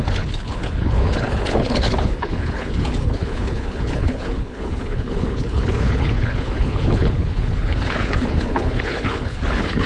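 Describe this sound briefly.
Wind buffeting a GoPro Hero 8 Black's microphone as a mountain bike rolls along a dry dirt trail covered in leaves, with tyre noise and frequent knocks and rattles from bumps in the trail.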